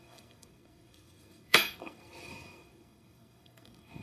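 A single sharp knock a little under two seconds in as a Springfield J. Stevens single-barrel shotgun is turned over on a tile floor, followed by faint rubbing and a few light clicks near the end.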